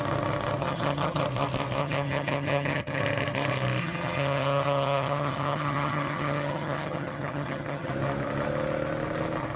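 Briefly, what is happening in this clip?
Peripheral-ported Mazda 13B rotary engine running at low speed as the car cruises.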